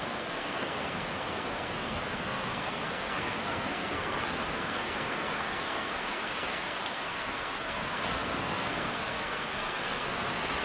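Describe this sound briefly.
Small waves breaking and washing up a sandy beach as a steady wash of surf noise.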